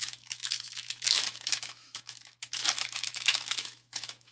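Foil wrapper of a Panini Prizm Mega box trading-card pack being torn open and crinkled by hand, in two long crackling spells with a short pause between and a few small crinkles near the end.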